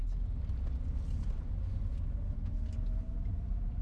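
Renault Clio 1.6-litre 8-valve four-cylinder engine heard from inside the cabin, pulling away in first gear: a steady low rumble with a faint whine that rises slowly in pitch as the revs climb.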